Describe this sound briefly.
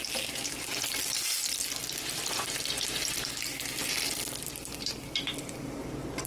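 Green chiles sizzling in hot frying oil in a pan.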